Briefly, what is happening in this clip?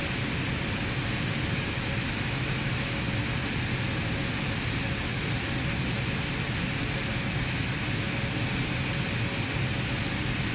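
Steady whooshing noise of cooling fans and air conditioning.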